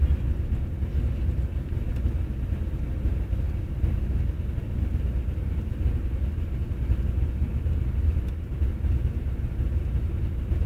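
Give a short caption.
Steady low rumble of a moving passenger coach's engine and tyres heard from inside the cabin.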